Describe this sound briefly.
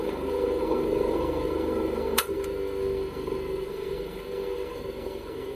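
Soviet IE-9701 bench grinder's single-phase electric motor running free at speed with its 175 mm grinding wheels spinning, a steady hum with a slow, regular pulsing in it. The owner puts this down to slight wheel runout that needs balancing.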